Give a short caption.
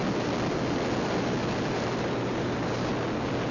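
Motorboat under way at steady speed: the engine's even drone with a constant low hum, under loud wind noise on the microphone.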